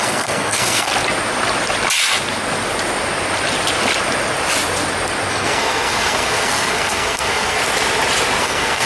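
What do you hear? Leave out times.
Stream water running.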